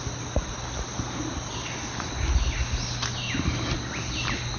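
Forest insects droning steadily at a high pitch, joined about two seconds in by a run of short high calls that each fall in pitch.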